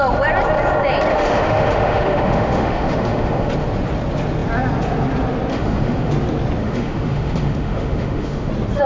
El Maarad, Tarablus, Libanon - Inside the unfinished Niemeyer Dome
Recorded with a PCM D-100